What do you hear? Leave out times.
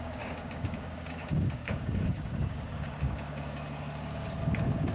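Semi truck's diesel engine pulling a heavy houseboat on a trailer at walking pace.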